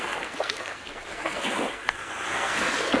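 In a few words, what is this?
sea waves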